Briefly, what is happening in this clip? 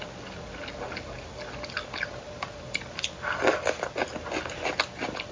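A person eating hot pot noodles.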